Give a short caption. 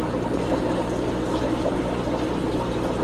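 Aquarium water trickling and splashing steadily, as from a filter return, over a low steady electric hum from the pump.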